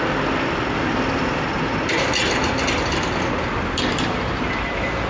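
Barrier booms of an FS 64 level crossing finishing their descent, with a quick clatter of knocks about two seconds in and another about four seconds in as the booms come down to rest, over a steady background hum.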